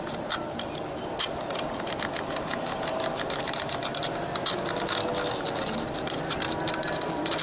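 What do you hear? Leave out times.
Scattered sharp metallic clicks and taps of a wrench turning the bolts of a homemade plate-and-bolt puller on a scooter's CVT roller boss, over a faint steady background.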